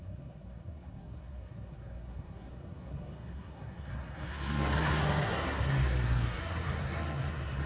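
A motor vehicle's engine rumbling, swelling sharply about four seconds in and staying loud.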